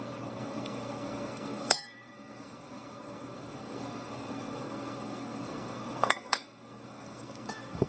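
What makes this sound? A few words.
glass bottle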